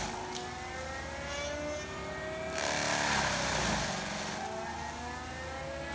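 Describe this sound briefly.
A diesel ASV compact track loader runs a Gyro-Trac 500 HF mulching head that shreds palm trees, with the engine note rising and falling under load.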